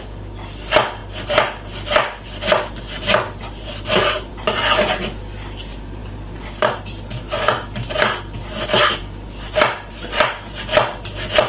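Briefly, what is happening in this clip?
Chef's knife chopping tomato on a bamboo cutting board.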